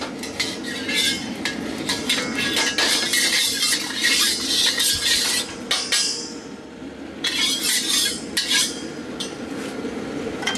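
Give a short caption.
Oil being wiped and spread around a hot wok to season it, with a metal wok spatula scraping and clinking against the steel. Underneath runs the steady roar of the propane wok burner.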